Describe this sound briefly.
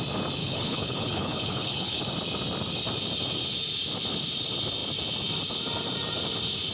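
Steady noise of moving city traffic, mostly motorbike and car engines and tyres, heard from a moving car.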